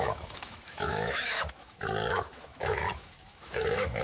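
Feral hog squealing in five harsh bursts, about one a second, while a catch dog holds it.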